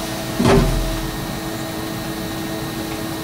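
Brief soft handling noise about half a second in as hands pick up the small normalizer box and a plastic trimmer-adjustment tool, over a faint steady hum.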